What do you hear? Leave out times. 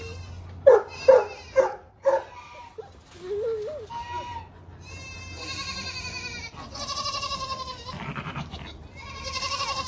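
Nigerian Dwarf goats bleating over and over, calling for their morning feed.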